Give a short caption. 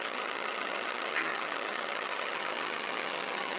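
John Deere 310SL backhoe loader's diesel engine running steadily while its hydraulics draw the backhoe arm back in.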